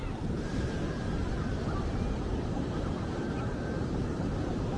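Steady outdoor ambience of a crowded beach: a constant rushing noise of surf and wind, with faint voices in the background.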